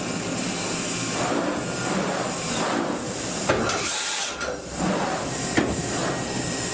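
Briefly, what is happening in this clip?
Enshu JE60G horizontal machining center running through its motions: the rotary pallet table indexing and the spindle head moving, with a steady mechanical whir and clunks.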